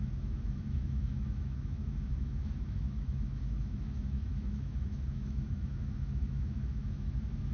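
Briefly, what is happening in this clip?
Steady low background rumble, with a few faint, brief scratches of a fine-tip drawing pen on paper.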